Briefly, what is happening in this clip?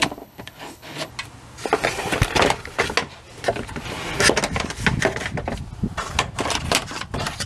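Ram 1500's plastic fan shroud and its clips being worked loose by hand: irregular plastic clicks, knocks and rattles.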